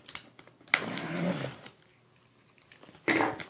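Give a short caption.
Box cutter slicing through packing tape on a cardboard box.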